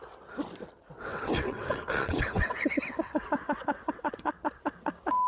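A quick run of short pitched pulses, about five a second and speeding up, then a steady high beep just under a second long, set in dead silence: an edited-in bleep tone.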